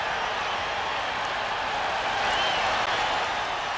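Steady noise of a large ballpark crowd, an even wash of many voices with no single event standing out.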